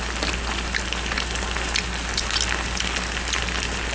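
Creamy milk-based shrimp penne sauce simmering in a grill pan, with scattered small pops of bubbles over a steady low hum.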